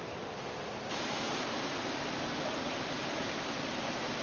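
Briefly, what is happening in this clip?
Steady rush of water from a waterfall and stream, an even hiss with no separate splashes.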